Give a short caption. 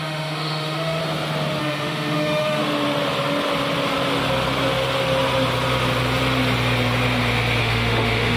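Mitsubishi Fuso Canter truck's diesel engine labouring up a slippery mud slope.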